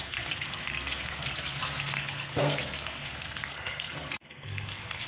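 Cauliflower pakoras in gram-flour batter deep-frying in hot oil in a kadhai: a steady crackling sizzle, broken off briefly about four seconds in.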